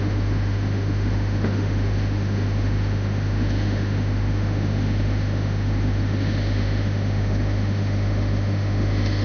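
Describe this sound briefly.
Steady low electric hum of an aquarium pump running, with a few faint short high-pitched chirps over it.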